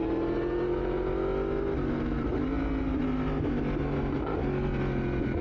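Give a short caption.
Yamaha R1's inline-four engine running at cruising speed, its pitch rising and sagging gently with small throttle changes.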